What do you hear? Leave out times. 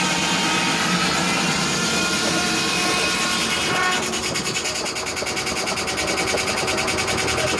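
Large circle sawmill blade sawing boards from a log, a loud continuous whine and rasp of the blade in the wood.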